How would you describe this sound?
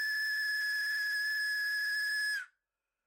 Sound effects > Objects / House appliances
WHSTMech-Blue Snowball Microphone, CU Steam Train Whistle, Acme Windmaster Nicholas Judy TDC
A steam train whistle. Simulated using an Acme Windmaster.
train, Blue-brand, acme-windmaster